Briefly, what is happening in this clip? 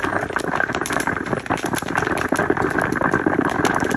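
Hot cooking oil in a wok sizzling as noodles deep-fry.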